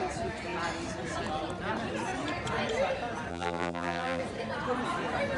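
Background chatter of several people talking at once around nearby tables, with no single voice clear.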